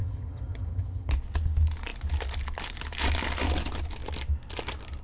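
Crinkling and tearing of a foil trading-card pack wrapper as it is ripped open and handled, loudest a little past the middle.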